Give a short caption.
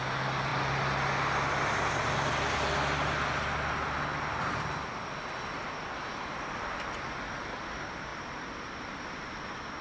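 Boeing 777-300ER's GE90 jet engines at taxi idle, a steady rushing noise.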